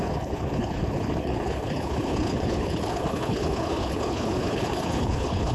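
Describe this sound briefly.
Strong wind buffeting the microphone.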